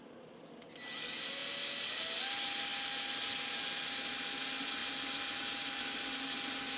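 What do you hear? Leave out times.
Electric drill boring holes into a concrete statue leg to take reinforcing pins.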